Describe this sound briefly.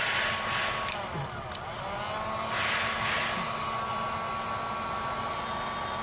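Electric heat gun running, a steady fan whine over a rush of hot air, as it shrinks a heat-shrink butt connector on the wiring.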